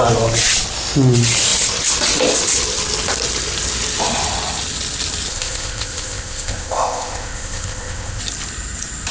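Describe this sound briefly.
A metal spoon scraping and clinking against an aluminium cooking pot as thick grated-carrot halwa is stirred and scraped out, in a dozen or so separate strokes.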